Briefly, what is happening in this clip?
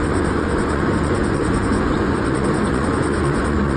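Steady hiss of background noise, even throughout, with no separate strokes standing out.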